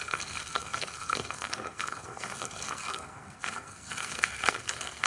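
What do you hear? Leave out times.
Eggs frying in a Trangia frying pan, a faint steady sizzle full of quick little crackles and pops.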